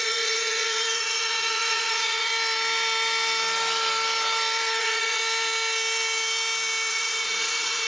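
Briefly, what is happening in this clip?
A petrol grass cutter's small engine running at high speed while cutting grass.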